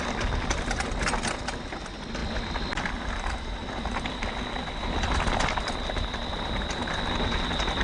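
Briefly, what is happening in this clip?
Mountain bike rolling over a rough dirt trail, with a continuous clatter of small knocks and rattles and wind rumbling on the microphone. A steady high-pitched tone runs throughout.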